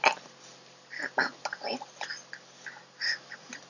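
A person's faint, short vocal and mouth noises: a scatter of brief nasal grunts and clicks.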